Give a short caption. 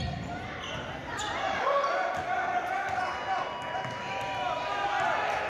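A basketball dribbled and bouncing on a hardwood gym floor, under steady spectator chatter and calls that echo through the hall.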